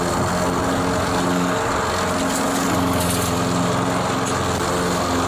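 Briggs & Stratton 550 series 158cc single-cylinder mower engine running steadily at mowing speed, its pitch shifting slightly now and then. It runs smoothly on a new spark plug that replaced a badly fouled one.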